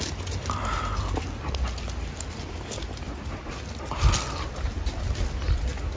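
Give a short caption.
Shiba Inu dogs moving close by on gravel, with scattered small clicks and scuffs.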